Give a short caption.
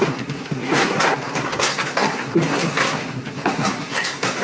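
AMF 8230 bowling pinspotter running: a dense, continuous clatter of knocks, clanks and rattles from its moving metal parts and the pins it is handling.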